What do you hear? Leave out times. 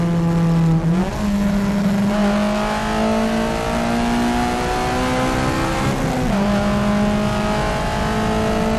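Honda Civic Si's K20 2.0-litre naturally aspirated four-cylinder engine heard from inside the cabin, pulling at fairly steady revs that creep up slowly, with several sudden steps in pitch as gears are changed.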